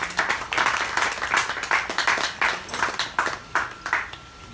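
Small audience applause: scattered hand claps that thin out and die away about four seconds in.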